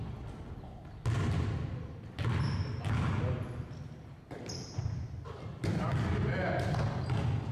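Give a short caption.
Basketballs bouncing on a hardwood gym floor.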